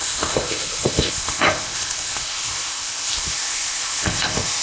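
Marinated chicken thighs sizzling faintly in hot oil in a frying pan. A few light knocks come in the first two seconds and again near the end as the pieces are handled in the pan.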